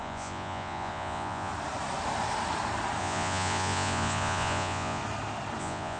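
Street traffic noise, with a motor vehicle passing close by. It swells to its loudest about four seconds in, then fades.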